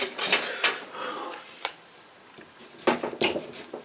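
Scraping at watercolour paper to lift paint: short scratchy strokes just after the start and again in a cluster about three seconds in, with a single sharp click in between.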